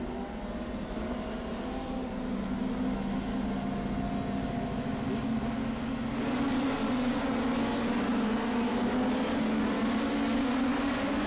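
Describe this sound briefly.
Field of touring race cars accelerating away at a race start, many engines running together.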